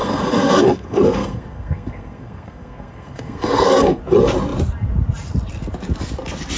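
Lever-arm guillotine paper trimmer cutting through a printed paper label strip twice. Each cut is a rising rasp of the blade shearing the paper, ending in a sharp clack, about half a second in and again about three and a half seconds in. Quieter scratchy rustling of the paper being shifted on the cutting board follows.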